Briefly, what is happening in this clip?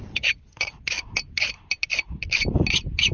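Hand-deburring an outboard propeller's blade edges.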